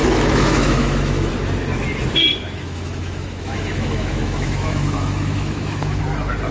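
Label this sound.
tractor engine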